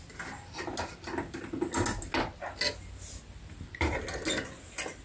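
Scattered light clicks and knocks of hands handling metal parts while a drive belt is worked onto the pulley at an industrial sewing machine's clutch motor.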